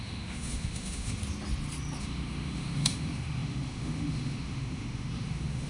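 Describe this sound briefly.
Advance 18-inch cyclone stand fan running with a steady low rumble.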